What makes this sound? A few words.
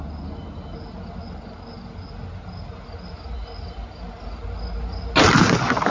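shotgun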